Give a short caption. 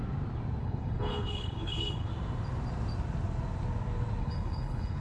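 Steady low rumble of a car driving through city traffic.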